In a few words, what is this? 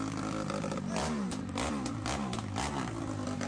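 motorcycle engine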